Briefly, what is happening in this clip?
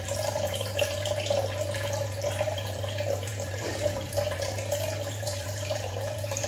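Aquarium water bubbling and dripping over a steady low hum, as from an air pump aerating the tank.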